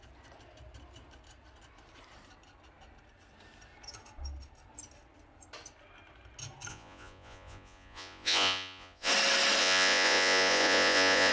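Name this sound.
power tool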